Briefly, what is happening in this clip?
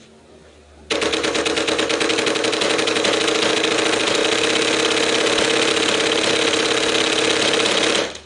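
Tippmann Phenom paintball marker with an X-Board firing full auto.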